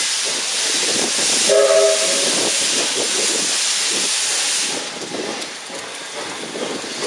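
Steam locomotive hissing loudly as it moves off in a cloud of its own steam, with one short blast of its steam whistle about one and a half seconds in. The hiss cuts off about four and a half seconds in, leaving the rougher running noise of the engine on the rails.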